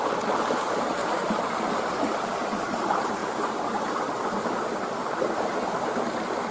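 Shallow, clear stream flowing over stones: a steady water noise that stays even throughout.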